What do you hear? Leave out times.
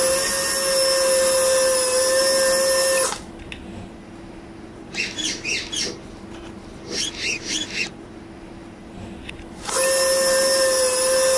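RC crawler servo winch motor and gears whining steadily while reeling its line under the load of a hanging 3 kg scale crawler.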